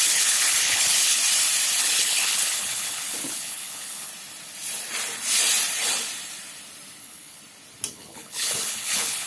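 Water splashed into a wok of hot oil, fried onions and ground spices hisses and sizzles in a sudden burst of steam that fades over several seconds as the masala is cooked down (kashano). A metal spatula scrapes and stirs the wet masala against the wok in the second half.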